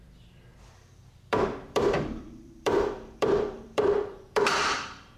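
Hammer knocking the old track bar out of its axle-side bracket: six sharp metal-on-metal blows about half a second apart, each followed by a brief ring, starting about one and a half seconds in.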